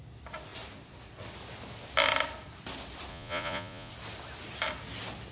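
Clothing and bag handling: a few short rustles and scrapes as a nylon jacket is pulled on and a sports bag is rummaged. The loudest comes about two seconds in.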